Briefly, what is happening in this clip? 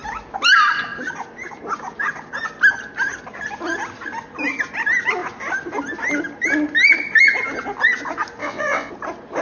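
Two-week-old Australian Labradoodle puppies whimpering and squeaking in a constant stream of short, high cries.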